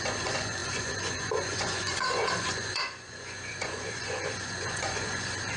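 A spatula stirring diced onions frying in oil in a pan, scraping over a steady faint sizzle, with a few sharp knocks against the pan, the sharpest about three seconds in. The onions are being fried until brown.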